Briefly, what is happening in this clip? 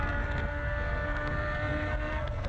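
BMW M5 E60's V10 engine heard right at its exhaust tips while accelerating.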